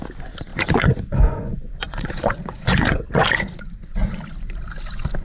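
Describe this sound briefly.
Water gurgling and sloshing around a diving camera, with irregular bursts of bubbling and splashing as it moves underwater and up through the sea surface.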